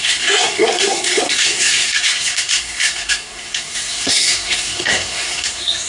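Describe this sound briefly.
Light clicks and knocks of thin 3D-printed plastic duct parts being handled and set down on a workbench.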